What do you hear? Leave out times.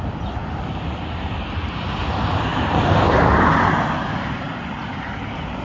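A road vehicle passing by over steady traffic noise.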